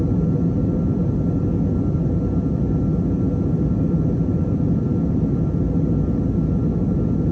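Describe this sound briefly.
Steady cabin noise inside an Airbus A320-family jet airliner in flight.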